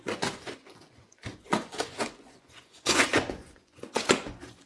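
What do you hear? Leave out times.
Cardboard parcel being cut open: a knife slitting along the masking tape and cardboard, tape tearing loose and the box flaps rustling as they are pulled back, in irregular scraping bursts.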